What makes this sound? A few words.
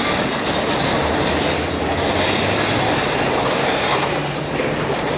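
hydraulic breaker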